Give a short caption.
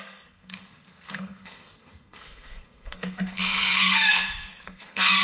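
Cordless drill driving screws into a wooden rack frame.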